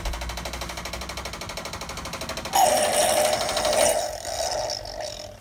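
Tassimo Vivy T12 capsule coffee machine brewing a hot chocolate T-disc: its pump buzzes in a fast, even pulse. About two and a half seconds in, a louder hissing splutter starts as the drink comes through the spout, then dies down near the end.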